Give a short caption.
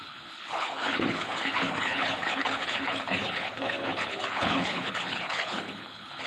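A spoon stirring and scraping in a saucepan, mashing flour into boiling water to make a thick cooked dough.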